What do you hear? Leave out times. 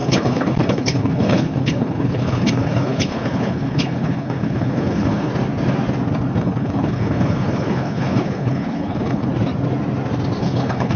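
Workshop press running with a steady low hum while a steel leaf spring is bent under its ram.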